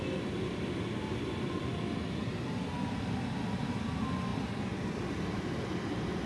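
Steady low rumble of a car heard from inside its cabin as it waits and moves slowly, with faint street noise.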